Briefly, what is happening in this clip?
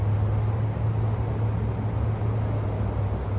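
A motor engine droning steadily at a low pitch over a steady hiss.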